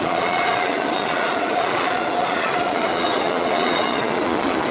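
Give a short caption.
Diesel freight locomotive's air horn sounding for a grade crossing as it approaches: a long blast, a short one and a long one.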